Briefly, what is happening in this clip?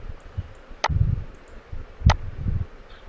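Computer mouse clicking.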